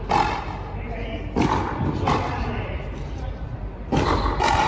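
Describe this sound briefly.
Frontenis rally.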